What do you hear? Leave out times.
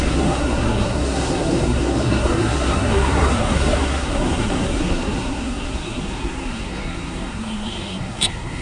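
Kawasaki Ninja 250FI parallel-twin engine running under way, with heavy wind rush on the helmet-camera microphone.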